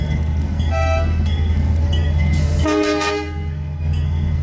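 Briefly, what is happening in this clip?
Diesel work locomotive hauling a train of subway cars at walking pace, its engine rumbling steadily.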